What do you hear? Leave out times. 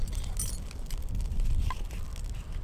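Small twig and kindling fire catching, with scattered sharp crackles and pops over a steady low rumble.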